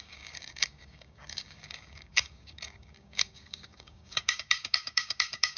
Sound effects > Objects / House appliances
Novelty Talking Teeth. Sometimes known as "Laughing Teeth". The ubiquitous wind-up chattering novelty toy. This is the sound of the teeth being wound up, and then set free to do their thing.